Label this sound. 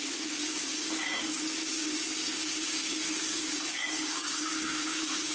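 water tap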